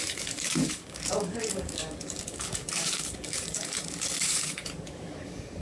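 Plastic ice-pop wrapper crinkling and crackling in irregular spurts as a Popsicle is unwrapped.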